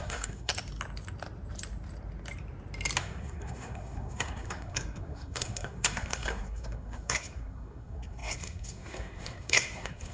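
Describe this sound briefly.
Hands working a motorcycle's wiring and fastening a zip tie around the wires: irregular small clicks, ticks and rustles of plastic and wire, coming in clusters, over a faint low hum.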